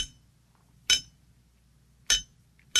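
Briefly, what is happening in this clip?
Five sharp metallic clinks at uneven intervals, each with a brief high ringing.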